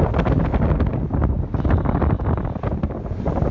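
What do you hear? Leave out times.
Heavy, gusty wind buffeting the microphone of a camera moving along a city street, over the running noise of motorbike traffic.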